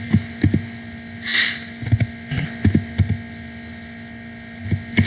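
Computer keyboard being typed on: irregular short key clicks in small clusters, over a steady low electrical hum.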